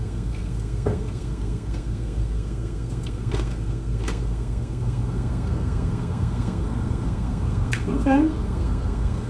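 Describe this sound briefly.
Close-up eating sounds of a sauce-dipped fried chicken strip being bitten and chewed.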